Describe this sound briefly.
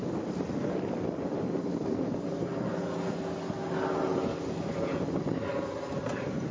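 Wind buffeting the microphone over water rushing past the hull and wake of a sailboat under way in choppy water.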